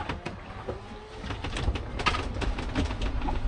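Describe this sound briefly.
Inside the cabin of a 1978 Nicholson 35 sailboat under way at sea: a steady low rumble of water along the hull, with scattered creaks and knocks from the boat and its fittings as it rolls.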